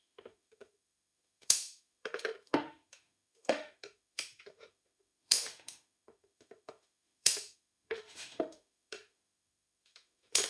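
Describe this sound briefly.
Wire cutters snipping the tie-in wires at the base of a bonsai pot.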